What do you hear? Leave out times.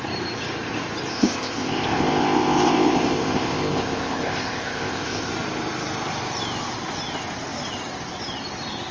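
Outdoor street ambience.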